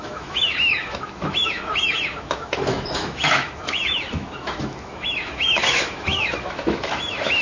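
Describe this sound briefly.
Ducks splashing and flapping on the water.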